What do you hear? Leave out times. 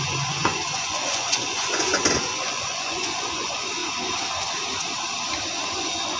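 Burger buns sizzling gently in a little ghee on a hot iron tawa, a steady hiss.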